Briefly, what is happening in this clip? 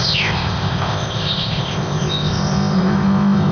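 Woodland birds singing: repeated high trills and chirps.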